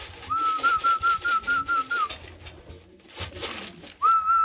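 A person whistling to call racing pigeons in to the loft: a long warbling whistle in the first half and another steady whistle note starting near the end, with pigeons cooing low underneath.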